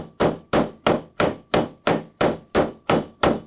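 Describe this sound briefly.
Hammer striking the rivets of Flexco R2 rivet hinged fastener plates on a conveyor belt end.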